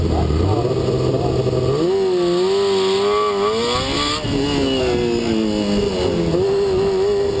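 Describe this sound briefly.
Formula SAE race car's engine heard from on board, revving up and dropping back over and over as the car accelerates and brakes between the cones of an autocross course.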